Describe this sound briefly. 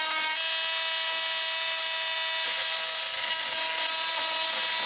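Oscillating multi-tool cutting a notch into a wooden cabinet side: a steady, high-pitched buzz with a rasp from the blade in the wood.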